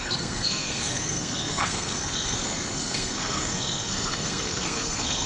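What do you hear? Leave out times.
Forest ambience of several songbirds calling: rapid trills and short whistled glides, over a high chirp repeated at an even pace throughout.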